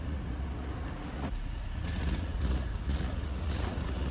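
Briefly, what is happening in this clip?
Amphibious tour vehicle moving, with a loud low engine rumble and wind on the microphone.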